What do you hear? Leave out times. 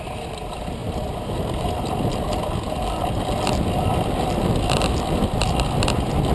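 Wind rushing over an onboard camera and track-bike tyres rumbling on wooden velodrome boards. The noise grows louder as the pace builds, with scattered light clicks.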